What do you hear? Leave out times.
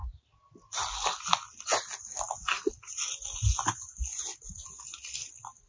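Footsteps crunching and scuffing irregularly on dry dirt strewn with dead leaves.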